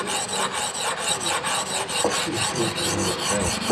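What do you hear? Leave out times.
Steel knife blade, forged from leaf spring, being stroked back and forth across a wet whetstone in a fast, steady run of scraping strokes.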